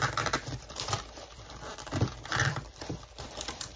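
Paper and plastic gift packaging rustling and crinkling as it is handled, with irregular light taps and clicks.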